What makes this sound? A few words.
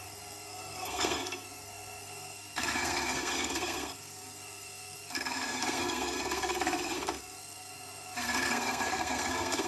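wood lathe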